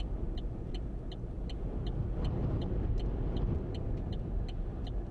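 Strong rear-flank-downdraft winds buffeting a stopped car, heard from inside the cabin as a loud, low, gusting rush. A fast regular ticking, about four ticks a second, runs over it.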